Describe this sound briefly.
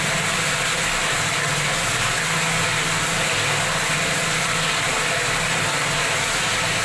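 Bathroom wall tap running full force into a brim-full water tub, the stream splashing into the surface as the tub overflows. A steady hiss of pouring water that does not change.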